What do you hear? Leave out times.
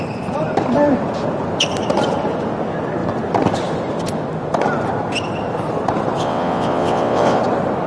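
Tennis rally on a hard court.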